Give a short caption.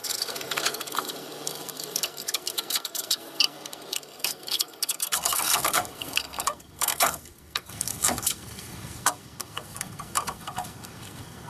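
A steel scraper scratching and chipping at the heavily rust-scaled nut of a car's outer tie rod end: a fast, irregular run of scrapes and clicks as loose flaking rust breaks away.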